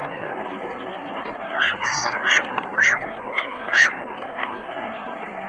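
A series of short animal calls, each rising and falling in pitch, over a steady background hiss. One comes near the start, then a quick run of about seven between one and a half and four and a half seconds in.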